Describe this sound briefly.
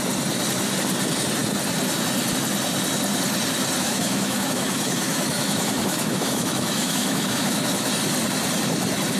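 Bell 206 JetRanger helicopter running on the ground with its two-blade main rotor turning, a steady loud rotor and turbine noise with a thin high whine over it.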